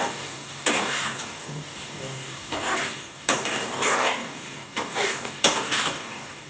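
Metal spatula stirring egg masala curry in a stainless steel frying pan, scraping and clinking against the pan several times over a faint sizzle from the simmering curry.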